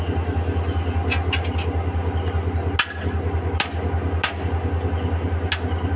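A 1500 hp diesel locomotive's engine idling with a steady, evenly pulsing low hum, while a hammer strikes the metal coupling gear in about nine sharp clanks: a quick cluster about one and a half seconds in, then single blows spread through the rest, as the locomotive is uncoupled.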